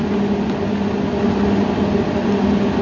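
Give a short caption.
Steady low machine hum.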